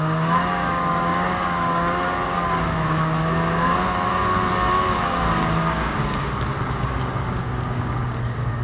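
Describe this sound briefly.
Snowmobile engine running under way, its pitch rising as the throttle opens and dropping back several times.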